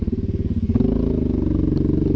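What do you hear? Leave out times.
Yamaha Grizzly 700 ATV's single-cylinder four-stroke engine running under load up a rough hill track.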